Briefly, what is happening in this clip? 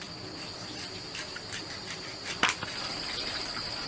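A steady high chorus of insects chirring throughout.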